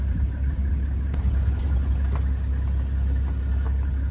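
Safari vehicle's engine running with a steady low rumble, heard from on board while driving.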